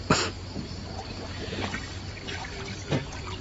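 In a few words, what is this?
dripping water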